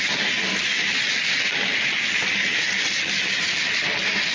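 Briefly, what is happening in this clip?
Small line-following robots' gear motors whirring, a steady high hiss-like whir that keeps going as the robots run the track.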